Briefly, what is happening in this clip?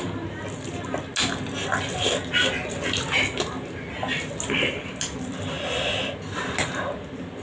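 Close-up chewing and soft wet mouth sounds of someone eating. A few sharp clicks of a metal fork against a steel plate come as noodles are twirled and lifted.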